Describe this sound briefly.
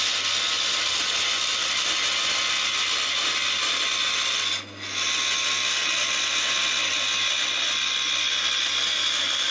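Emco BS-3 band saw with a metal-cutting blade running and sawing thin steel plate.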